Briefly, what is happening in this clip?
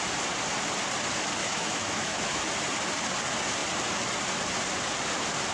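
Steady heavy rain falling on leafy trees and bamboo, an even, dense hiss that never lets up.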